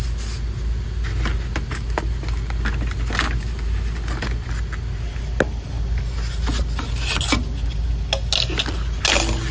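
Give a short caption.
Cardboard-framed air filters scraping and knocking against the sheet-metal filter rack of an air handler as they are slid into place, with a couple of sharper knocks, over a steady low hum.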